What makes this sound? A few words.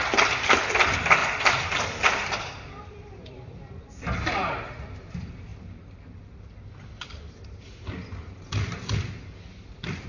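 squash ball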